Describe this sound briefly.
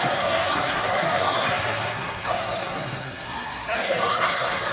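Basketball bouncing on a hardwood gym floor during play, with players' and spectators' shouts echoing in the gym.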